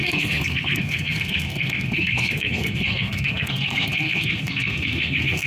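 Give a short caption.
An otter chewing a pleco catfish held in its paws: rapid, irregular wet crunching and clicking bites. A steady, high-pitched buzzing trill runs underneath throughout.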